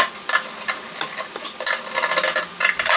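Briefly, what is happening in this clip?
Irregular metal clicks, clinks and rattles of hand work on a Vacon CX industrial variable frequency drive.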